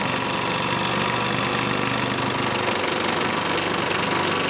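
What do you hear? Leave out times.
Mamod model steam engine running, its flywheel spinning fast: a steady, rapid chuffing hiss of exhausting steam with light mechanical clatter from the oscillating cylinder.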